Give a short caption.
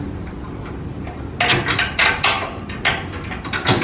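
Hand tools clicking and clinking.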